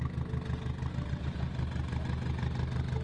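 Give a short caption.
Toyota Hilux engine idling with a steady, rhythmic exhaust pulse while it pours white smoke, a sign of a blown head gasket or a damaged piston, as the owners think.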